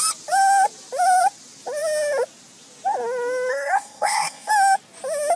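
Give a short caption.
Pomeranian puppy whining: a quick run of about a dozen short, high-pitched whimpers.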